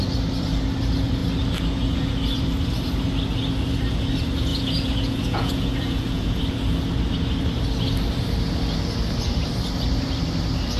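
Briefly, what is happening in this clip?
Outdoor garden ambience: a steady low rumble and hum.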